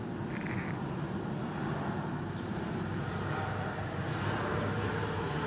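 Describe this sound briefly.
Boeing 737-800 airliner's twin CFM56-7B turbofan engines passing low overhead on final approach: a jet roar that grows steadily louder.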